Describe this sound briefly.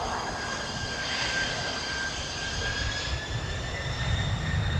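Boeing 767-300F's twin GE CF6-80C2 turbofans spooling up on the runway: a whine of several high tones that rise slightly.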